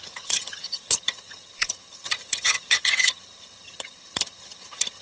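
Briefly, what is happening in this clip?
Scattered clicks, scrapes and rustling from flexible wild-gathered branches being handled and bent.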